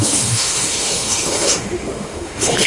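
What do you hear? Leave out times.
Water splashing into a stainless steel sink in three bursts as spinach leaves are rinsed in a steel bowl and the water is poured off, the last burst the loudest.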